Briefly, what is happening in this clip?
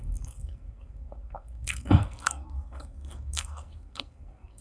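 A person chewing a mouthful of chicken liver and gizzard curry with paratha close to the microphone.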